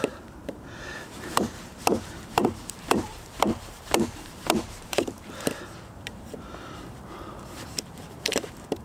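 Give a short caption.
Schrade SCHF37 survival knife, a heavy 6 mm thick carbon-steel blade, chopping into wood.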